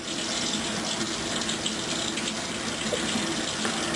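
Kitchen faucet running a steady stream of water into a stainless steel sink.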